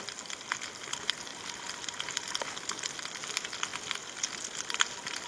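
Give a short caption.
Underwater reef ambience picked up by a waterproof compact camera: a steady crackling hiss, made up mostly of higher sounds, with many scattered sharp clicks, and a faint steady whine in places.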